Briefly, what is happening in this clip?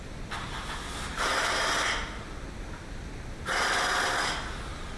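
VW Mk2 Golf/Jetta engine running steadily.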